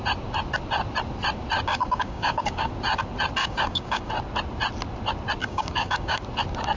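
SpiritVox ghost-box app playing through a smartphone's speaker: a rapid, irregular stream of short clipped blips of chopped-up sound, several a second, used as a noise for spirits to speak through.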